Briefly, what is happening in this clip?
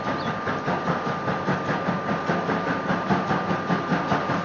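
Class 52 steam locomotive 52 8154 working a train, its exhaust chuffing in a steady beat that grows louder as it approaches, with rail noise from the coaches.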